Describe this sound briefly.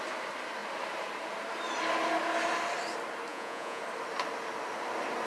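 A vehicle passing outside.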